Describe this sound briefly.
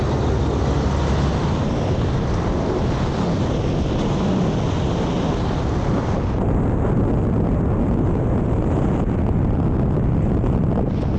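Wind rushing over the camera microphone on a moving motorcycle, with the Kawasaki Z650's parallel-twin engine running underneath.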